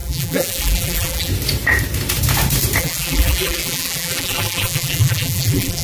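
Dry sticks knocking and scraping as they are pushed into a wood-fired stove, with the fire crackling and hissing from about half a second in.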